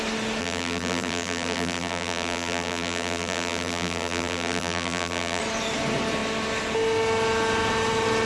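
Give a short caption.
Cardboard shredder and hydraulic auto-baler line running.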